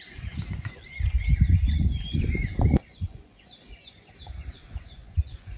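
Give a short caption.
Birds calling with many short, repeated chirps and whistles, over low gusts of wind rumbling on the microphone and a faint steady high hiss.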